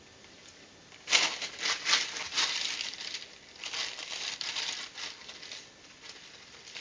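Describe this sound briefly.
Short spells of rustling and pattering as a plastic bag of bird seed is handled and seed is poured into hanging garden bird feeders.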